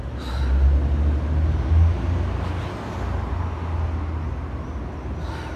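A person breathing hard in short, sharp breaths, about three of them, while moving through yoga exercises, over a low rumble that swells in the first half.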